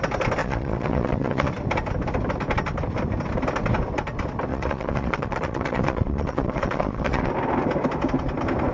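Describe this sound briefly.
Wooden roller coaster train climbing its chain lift hill: the lift chain and anti-rollback ratchet clacking rapidly and steadily.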